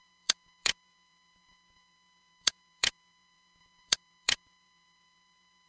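Computer mouse button clicking: six sharp clicks in three pairs.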